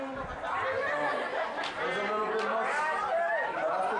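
Voices of several people talking over one another: crowd chatter.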